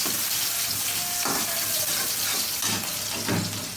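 Sliced onion sizzling in hot oil in a metal karahi while being browned, stirred with a metal slotted turner that scrapes and clinks against the pan about three times.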